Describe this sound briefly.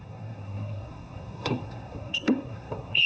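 Metal clicks and clanks of a crankshaft-pulley holding tool being fitted to and settled against the crank pulley, about half a dozen separate knocks.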